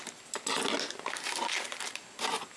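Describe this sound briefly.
A cardboard trading-card box being handled and opened by hand: irregular crinkling and tearing of wrapping and card stock, with scattered sharp clicks and taps.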